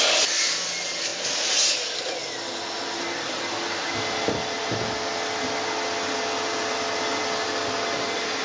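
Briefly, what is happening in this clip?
Bosch sliding mitre saw crosscutting maple and walnut boards.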